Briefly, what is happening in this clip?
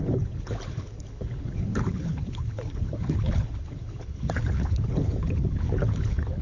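Kayak paddling: paddle blades dipping and splashing in the water in irregular short splashes, over a steady low rumble of wind buffeting the microphone.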